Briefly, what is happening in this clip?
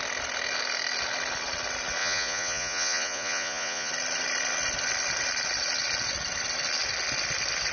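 Electric power tool running steadily under load, its motor holding one pitch.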